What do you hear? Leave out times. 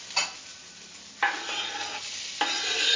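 Tomatoes and spices sizzling in hot oil in a frying pan while they are stirred.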